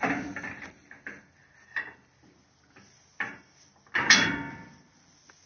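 Steel rear cut gate of a Hughes stock trailer being swung shut on its slam latch: several light metal clanks and rattles, then one loud ringing clang about four seconds in as the gate slams and latches.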